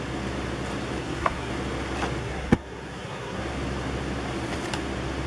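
Steady background hum like a fan or air conditioner, with a few light clicks and taps of cardboard trading cards being handled and shuffled in the hand, the sharpest a little under two and a half seconds in.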